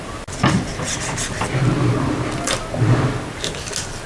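Serrated knife cutting through a raw whole chicken on a wooden cutting board, the blade working through skin and joints with a few sharp, irregular clicks.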